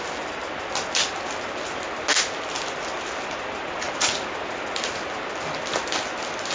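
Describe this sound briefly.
Plastic parcel wrapping being cut with a blade and pulled apart by hand: scattered sharp crackles and crinkles over a steady faint hiss.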